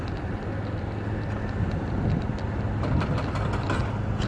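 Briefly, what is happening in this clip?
Motorcycle engine running steadily while riding in slow traffic, heard from the bike's own camera, over a constant rush of road and wind noise.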